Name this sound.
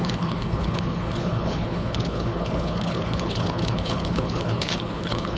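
plastic wrapper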